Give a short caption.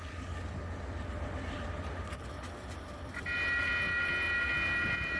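Union Pacific freight train rumbling as it moves away.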